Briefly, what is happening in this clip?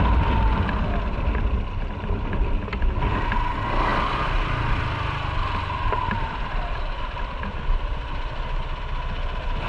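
Motorcycle engine running at low speed.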